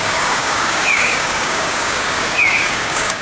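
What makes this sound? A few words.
chirp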